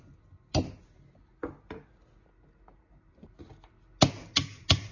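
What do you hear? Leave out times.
Hand-tool work at a workbench: scattered knocks and rubbing.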